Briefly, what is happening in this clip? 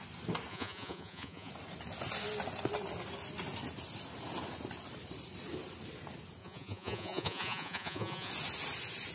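Packing material being handled.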